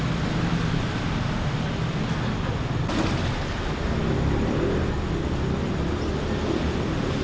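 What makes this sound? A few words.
traffic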